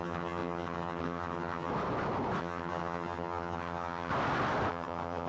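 Severe wind gusts of about 80 to 90 km/h blowing hard across the microphone: a loud, steady rushing noise with no let-up.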